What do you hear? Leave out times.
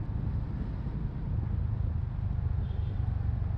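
Wind rumbling on the microphone of a camera on a moving motorbike, over the bike's running engine and surrounding street traffic. The low rumble is steady, with small swells.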